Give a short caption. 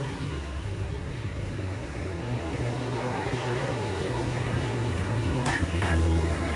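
Road traffic: a motor vehicle engine running steadily with a low hum and tyre and road noise.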